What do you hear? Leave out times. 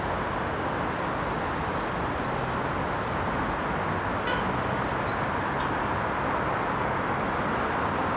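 Distant city traffic: a steady, even wash of road noise with no single vehicle standing out.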